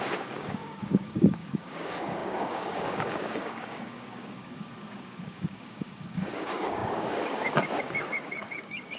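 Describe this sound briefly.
Osprey giving territorial alarm calls from its nest.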